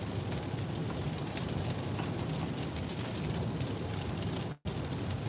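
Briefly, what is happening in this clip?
Steady road rumble and rain hiss inside a car moving along a wet highway in heavy rain: tyres on the soaked road and rain on the car.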